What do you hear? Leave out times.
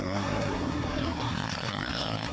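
Motocross bike engine revving hard under race load, its pitch repeatedly climbing and dropping through the gears and on and off the throttle, heard from the rider's helmet.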